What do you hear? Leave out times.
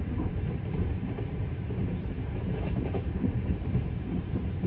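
Passenger train running at speed, heard from inside a compartment car: a steady, loud rumble of wheels on rail with light clicking.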